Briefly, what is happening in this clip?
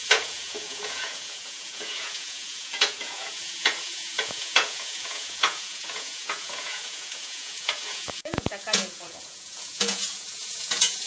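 Onions frying in oil in a non-stick kadai, a steady sizzle.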